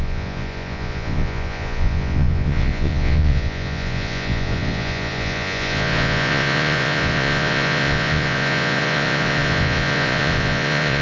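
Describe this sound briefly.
Large farm tractor's diesel engine working under load.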